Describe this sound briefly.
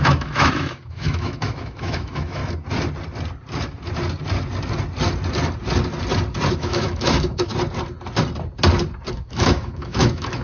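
Lego roller coaster's plastic lift-hill chain clattering as it is hand-cranked, hauling the coaster train up the hill: a dense run of rapid small plastic clicks.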